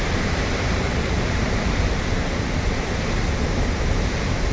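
Heavy storm surf breaking against a seawall: a steady rushing noise with a deep low rumble, mixed with wind buffeting the microphone.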